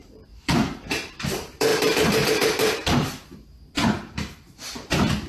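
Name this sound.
dog paws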